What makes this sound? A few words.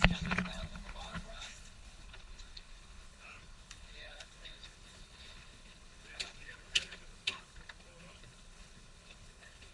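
kayak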